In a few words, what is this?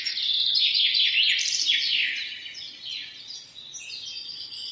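birds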